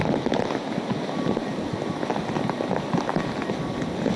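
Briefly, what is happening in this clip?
Hurricane-force wind and driving rain of Hurricane Katrina, gusting hard and buffeting the microphone, with rain lashing the street.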